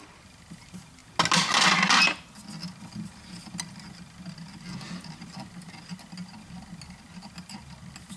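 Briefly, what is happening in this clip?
Handling noise while a fly is tied in a vise.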